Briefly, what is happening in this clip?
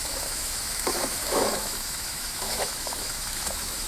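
Zucchini, red pepper and leek sizzling in a pan with no oil yet on a gas grill, a steady soft hiss, with a few short scrapes and clinks of a utensil stirring them.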